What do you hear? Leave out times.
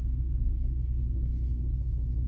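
A car's low, steady rumble of engine and tyres, heard inside the cabin while it drives slowly over a rutted, slushy snow road, with scattered short knocks and clicks.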